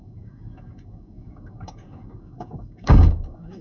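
A van's front door slammed shut about three seconds in: one heavy thud, the loudest sound here. Small clicks and rustles come before it as someone climbs into the driver's seat.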